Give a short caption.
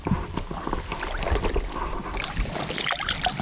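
Wind buffeting the microphone over choppy water, with rustling and knocks from handling a waterproof dry bag as a fish is stowed in it.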